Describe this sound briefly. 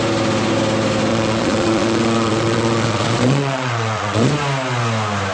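Kawasaki KX125 two-stroke single-cylinder engine running unevenly at a fast idle, after standing for 19 years.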